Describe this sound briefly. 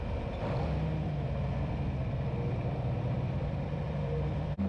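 John Deere 4620 tractor's six-cylinder diesel engine running while driving.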